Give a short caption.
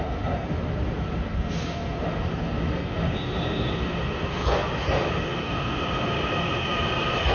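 A TRA EMU900 electric multiple unit pulls into the station and slows to a stop alongside the platform, its running gear rumbling. A steady high-pitched squeal runs through most of the arrival, with scattered clunks from the wheels.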